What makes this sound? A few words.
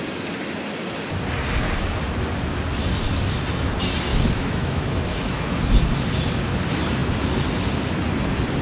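diesel locomotive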